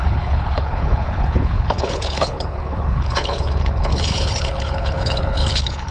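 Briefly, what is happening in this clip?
Steel tie-down chains and ratchet binders clinking and rattling as they are pulled out of a lowboy trailer's chain box, with many sharp, irregular metal clanks. A steady low rumble runs underneath.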